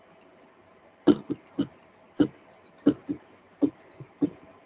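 Computer keyboard typing: about a dozen sharp, irregular key taps starting about a second in.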